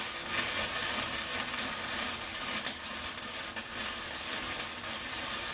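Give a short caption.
Electric arc welding on steel PTR (rectangular tube) at the corner of a frame.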